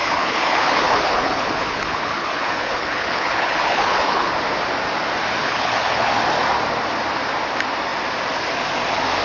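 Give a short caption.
Steady noise of road traffic on a busy street.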